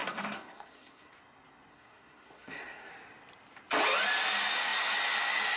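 Yamakoyo SH7000DXE generator's 13 hp engine cranked by its electric starter on natural gas without catching. One cranking run stops just after the start, there is a click about two and a half seconds in, and a second crank starts about three and a half seconds in, the starter whine rising and then holding steady.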